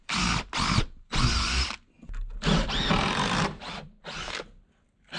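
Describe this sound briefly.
DeWalt cordless drills driving screws into pressure-treated lumber.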